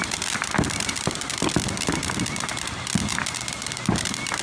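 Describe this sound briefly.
Ground fountain firework spraying sparks with a dense, unbroken crackling over a steady hiss.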